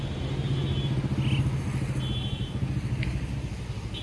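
A motor vehicle engine passing close by. Its low, pulsing running sound grows to its loudest about one to two seconds in, then eases away.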